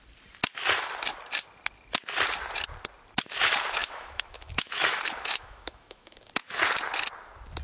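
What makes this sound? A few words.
rifle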